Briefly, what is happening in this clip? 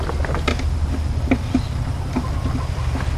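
Scattered light clicks, scrapes and knocks of hands pressing a rubber grommet into a freshly drilled hole in a plastic bucket, over a low steady rumble. The grommet will not seat because the rough edge left by drilling gets in its way.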